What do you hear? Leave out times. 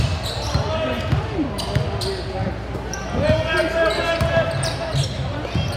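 Basketball being dribbled on a hardwood gym floor, with short high squeaks and the voices of players, coaches and spectators calling out.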